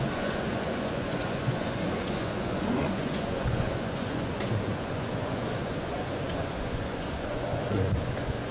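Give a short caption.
Steady city street noise with indistinct voices talking in the background and a few short knocks.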